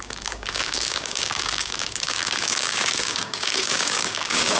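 Clear plastic packaging crinkling as a shrink-wrapped pack of diamond-painting drill bags is handled: a dense run of small crackles, louder near the end.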